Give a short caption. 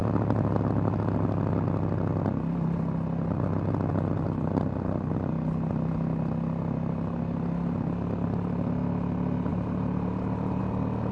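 2018 KTM 790 Duke's parallel-twin engine running through its stock exhaust while riding, the engine note rising and falling in pitch several times with throttle changes, over steady wind and road noise.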